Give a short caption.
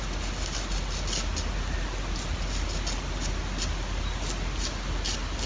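Soft pastel being worked over sanded UART pastel paper: a steady run of faint, quick scratchy strokes as colour is laid in and rubbed over the apple.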